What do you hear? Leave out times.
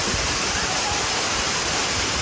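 Steady rush of running water, with a few low thumps.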